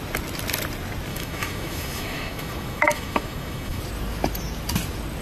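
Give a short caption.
A machete-like knife chopping at a green bamboo stick laid on a bamboo log.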